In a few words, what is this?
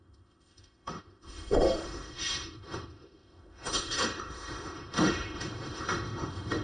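cardboard box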